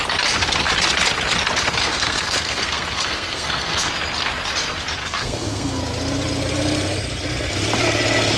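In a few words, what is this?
motorcycle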